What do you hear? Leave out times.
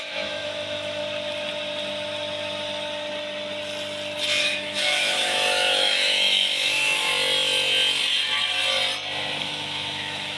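Homemade chopping machine running with a steady motor hum while papaya leaves and stalks are fed in and shredded. The chopping noise rises and falls with each handful.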